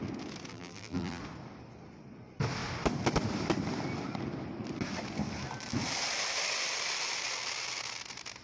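Aerial fireworks display: shells bursting with sudden booms about a second in and again a second and a half later, with sharp cracks after the second. About six seconds in a dense, high crackling hiss takes over and fades near the end.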